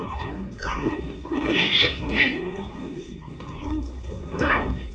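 A small puppy yapping: a few short, high-pitched barks, a pair about two seconds in and more near the end.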